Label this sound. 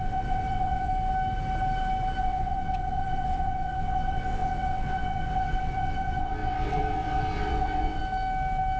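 train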